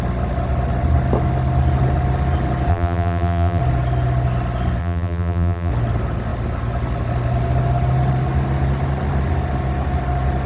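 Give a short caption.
Suzuki Grand Vitara SUV driving on a gravel road: steady engine hum over tyre rumble, heard from a camera on the car's roof.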